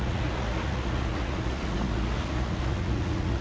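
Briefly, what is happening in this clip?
Fishing boat's engine running steadily under way, a constant low hum, with wind on the microphone and water rushing past the hull.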